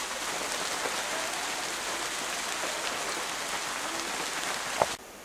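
Steady rain falling on leaves and grass. It stops abruptly with a single sharp knock about five seconds in, leaving a quieter background with a few scattered water drips.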